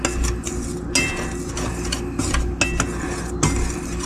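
Wire whisk stirring dry flour in a stainless steel mixing bowl: a soft steady scratching, with several sharp clinks of the whisk against the metal side, a few of them ringing briefly.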